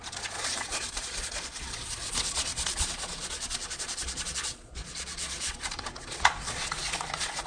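Folded coffee filter damp with rubbing alcohol, rubbed quickly back and forth over the plastic shell of an Xbox One controller: a fast run of scratchy rubbing strokes, with a brief pause about four and a half seconds in.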